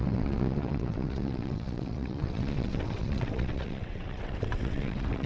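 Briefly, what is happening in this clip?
Wind buffeting the microphone of a helmet-mounted camera on a fast mountain-bike descent, over a steady rumble of tyres on a loose gravel trail. Small clicks and rattles from stones and the bike run through it.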